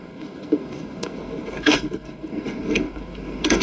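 Small hand screwdriver turning a screw into a model kit's saucer panel: faint scraping and ticking, one sharp click about two seconds in, and a cluster of clicks near the end.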